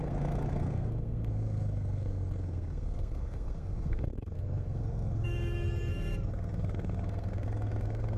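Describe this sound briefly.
Royal Enfield Classic 350's 349 cc single-cylinder engine running as the bike is ridden, its pitch dropping and rising several times with throttle and gear changes.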